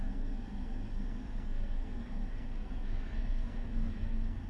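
A four-wheel drive's engine and tyres on a rough dirt track, heard from inside the cabin: a steady low drone with uneven jostling noise.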